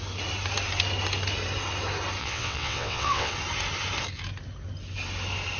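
Aerosol spray-paint can hissing in one long spray of about four seconds, a short break of under a second, then a second spray of about a second. A bird chirps faintly once near the middle.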